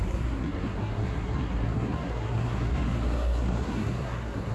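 Steady low rumble of road traffic, swelling slightly for a moment about three seconds in.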